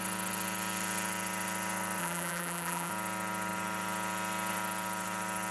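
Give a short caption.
Yamaha RMAX unmanned helicopter's two-stroke twin-cylinder engine and rotors running steadily in flight, a constant even drone that barely changes in pitch.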